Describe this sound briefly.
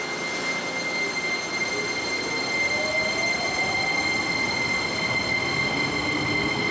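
JR Kyushu 885 series electric express train running through the station.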